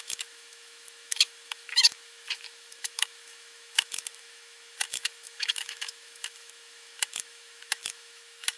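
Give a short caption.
Irregular sharp clicks, taps and scrapes of metal tools and components against a power-supply circuit board being desoldered, over a faint steady tone.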